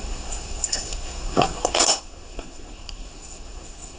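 A few light plastic clicks and taps, the loudest about two seconds in, as small plastic toy figures and a toy capsule are handled and set down on a table.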